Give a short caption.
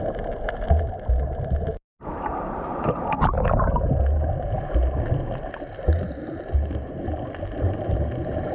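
Muffled underwater sound from a camera held under the sea while snorkeling: a steady watery rush and low rumble with a constant hum.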